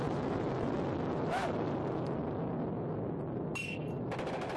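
Steady, loud rumble of a large explosion's fireball, with a cluster of sharp cracks near the end.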